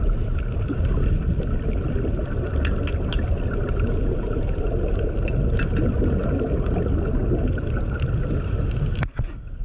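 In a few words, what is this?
water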